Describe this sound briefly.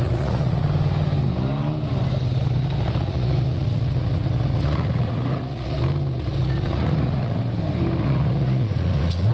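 Off-road competition vehicle's engine revving up and down over and over as it works through deep mud.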